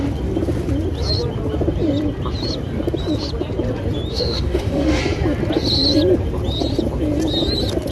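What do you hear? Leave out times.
A flock of feral pigeons cooing, low overlapping coos running on without a break, with short high chirps repeating over them.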